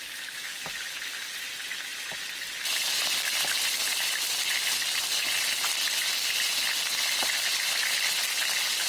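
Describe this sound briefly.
Chicken drumsticks frying on a hot steel disc pan.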